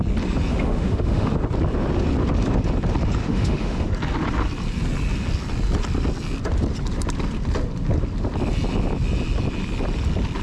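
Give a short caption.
Wind buffeting a chest-mounted GoPro on a descending mountain bike, over the steady rumble of tyres on the dirt trail and the quick rattles and knocks of the Kona Process 153 over rough ground.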